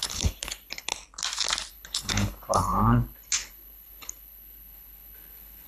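Typing on a computer keyboard: a quick run of keystrokes for about two and a half seconds, a lone keystroke a little later, then quiet.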